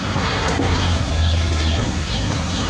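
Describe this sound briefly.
Cockerel and chicks foraging, with short high peeps or ticks repeating throughout.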